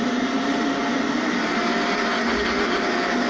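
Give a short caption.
CROSSRC WT4 1/10-scale RC tow truck running slowly, giving a steady, even whirring.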